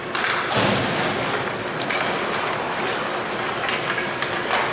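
Ice hockey play: skate blades scraping the ice in several hissing bursts, with short knocks of sticks and puck.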